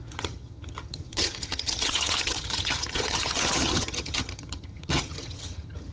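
Wrapper of a Topps baseball card pack crinkling and tearing open for about three seconds, starting about one and a half seconds in. A single sharp tap follows about five seconds in.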